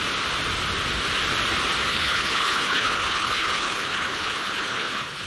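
Sea surf breaking and washing up on a sandy beach: a steady hiss of waves that cuts off near the end.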